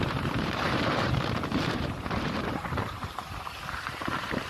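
Wind buffeting the microphone on a moving motorbike, with the engine running underneath; strongest about a second in, then easing.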